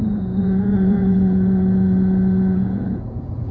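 A woman humming one long, even "hmm" with her mouth closed while she thinks, lasting about three seconds, over a low steady background hum.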